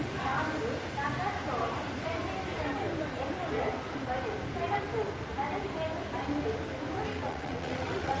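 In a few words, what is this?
train horn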